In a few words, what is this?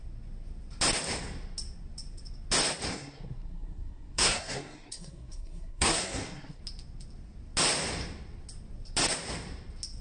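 gunshot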